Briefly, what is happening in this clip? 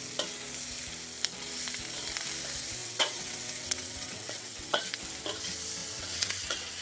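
Vegetables sizzling in a very hot wok while a metal spatula stirs and tosses them.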